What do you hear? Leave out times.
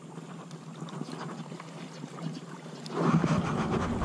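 Wind on the microphone over lapping lake water.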